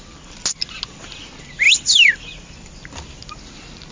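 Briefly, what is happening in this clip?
Indian ringneck parakeet making scattered short, sharp calls and clicks.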